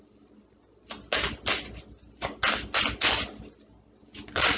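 Tarot cards being shuffled and handled: a run of short, sharp card slaps in three irregular clusters.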